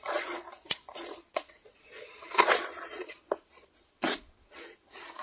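Thin plastic cup handled and its lid peeled open: faint rustling with about five sharp plastic clicks.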